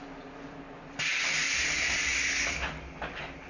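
A sudden burst of compressed air hissing from the pneumatic system of a JR 115-series electric train car, lasting about a second and a half before fading, over the car's steady low hum.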